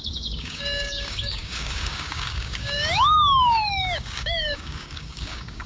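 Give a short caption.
Metal detector target tone.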